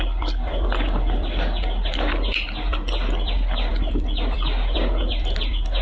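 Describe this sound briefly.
Close-miked wet eating sounds of braised duck feet being sucked and chewed off the bone: scattered sharp lip smacks, sucks and mouth clicks, over a low steady hum.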